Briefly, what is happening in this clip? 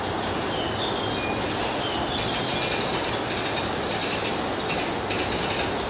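Sand scraped and pushed by hand on a heap of sand: gritty rasping strokes coming one after another, over a steady low rumble.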